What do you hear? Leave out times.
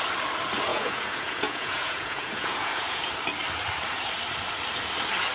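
Pork and radish curry frying in a large wok, sizzling steadily as a perforated metal ladle stirs it, with light scrapes and clicks of the ladle against the pan.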